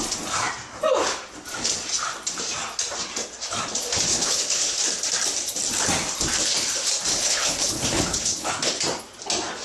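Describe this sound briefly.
French bulldog vocalizing in excited play, with whines and yips, while it pushes a large ball around. Many short clicks and knocks run through it.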